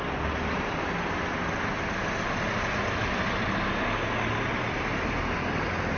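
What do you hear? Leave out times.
Steady road traffic at a city intersection, cars running through.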